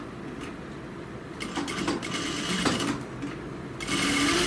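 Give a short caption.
JUKI industrial lockstitch sewing machine stitching in two runs.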